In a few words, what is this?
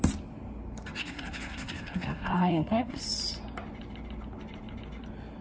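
lottery ticket scratching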